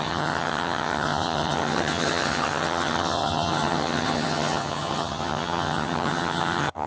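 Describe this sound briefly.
Steady rain hissing on wet pavement, with a faint low hum underneath.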